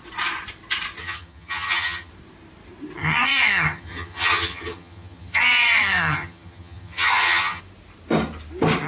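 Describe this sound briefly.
Bengal cat giving lazy meows.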